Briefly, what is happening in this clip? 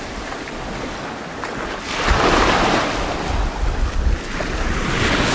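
Small Mediterranean waves breaking and washing up over a sand-and-pebble shore.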